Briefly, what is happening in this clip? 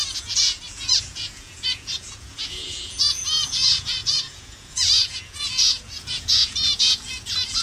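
A flock of zebra finches calling continuously.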